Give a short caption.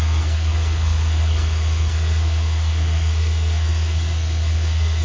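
Double-decker bus's engine and drivetrain running with a steady low drone, heard from inside on the upper deck.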